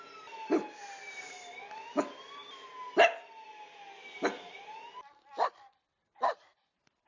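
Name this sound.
dog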